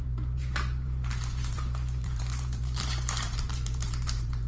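Foil trading-card pack wrapper crinkling and being torn open by hand, in irregular crackles that grow busier about a second in, over a steady low hum.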